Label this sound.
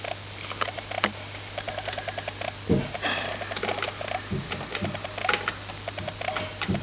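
jukebox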